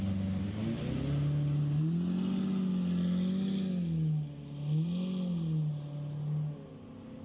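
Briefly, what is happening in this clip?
Lamborghini V12 supercars accelerating and revving.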